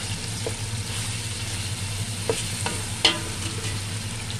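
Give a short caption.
Raw chicken pieces being stirred into a sizzling tomato and onion base in a metal pot with a spatula: a steady frying sizzle over a constant low hum, broken by a few sharp knocks of the spatula against the pot.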